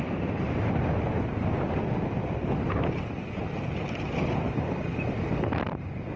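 Wind buffeting the microphone of a moving vehicle, a steady low rushing mixed with road noise, with a couple of brief knocks about two and a half and five and a half seconds in.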